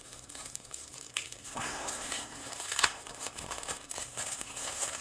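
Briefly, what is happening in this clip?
Clear plastic packaging crinkling and rustling as hands unwrap a camera battery from its bag, with a few sharper crackles.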